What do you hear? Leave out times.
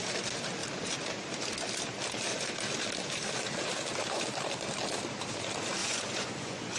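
Aluminium foil crinkling and rustling as it is folded by hand into a sealed packet, an irregular stream of small crackles.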